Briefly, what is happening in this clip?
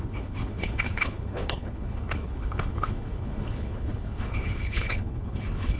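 A plastic spatula crushing and scraping pressed powder eyeshadow in a plastic compact, in many short scratchy strokes.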